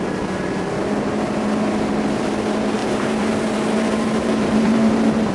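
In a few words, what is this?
motorboat engine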